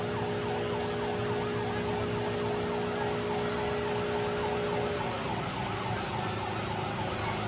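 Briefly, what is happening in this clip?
Fire engine siren sounding as a steady tone over the continuous rushing noise of fire trucks running and spraying water.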